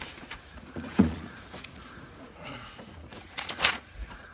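Someone sitting down at a wooden lecture-hall bench-desk: a thump about a second in, then rustling and a few sharp clicks near the end, over a faint steady room hum.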